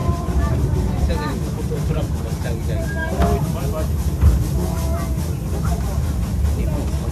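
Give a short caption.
Ride behind a small steam locomotive: a steady low rumble of wheels running on the rails with scattered short wheel squeals.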